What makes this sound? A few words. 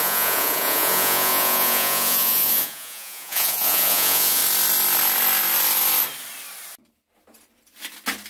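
demolition hammer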